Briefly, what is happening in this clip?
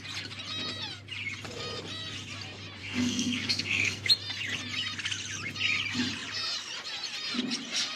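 A flock of budgerigars chattering and chirping without pause, a busy mix of warbles and short squawks.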